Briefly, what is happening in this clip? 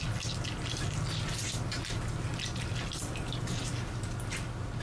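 Water splashing and dripping back into a metal bowl as blanched spinach is lifted out of its ice-water bath and squeezed by hand.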